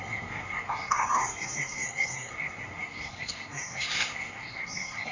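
Field-recorded forest ambience: a cricket chirping steadily at about five pulses a second, with birds calling over it in runs of short high chirps and a few lower notes. A short hiss comes about four seconds in.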